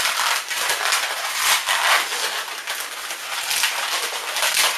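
Latex modelling balloon rubbing and squeaking in the hands as two two-finger bubbles are twisted together with some force: an irregular run of scratchy creaks.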